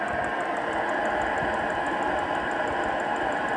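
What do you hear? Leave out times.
Chinese diesel air heater running: a steady whir of its fan and motor with fast, regular ticking.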